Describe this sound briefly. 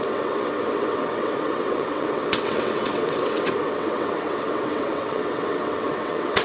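Stick-welding arc running on the steel of an old adjustable wrench.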